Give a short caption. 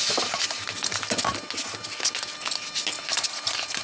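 A car wheel and tyre being pulled off the hub and handled: scattered light knocks and scrapes.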